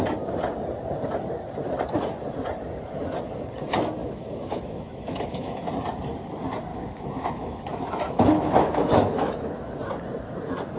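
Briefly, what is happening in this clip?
Tractor-drawn New Holland 575 small square baler and 1970s McConnel bale packer working together: a steady mechanical running noise with frequent clicks and knocks of the moving parts.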